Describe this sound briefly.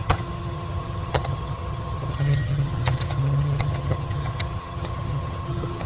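Computer keyboard typing: irregular, unhurried key clicks, with a low hum underneath through much of it.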